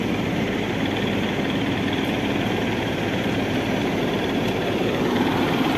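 Heavy diesel engine idling steadily, from a JCB backhoe loader or the stuck school bus.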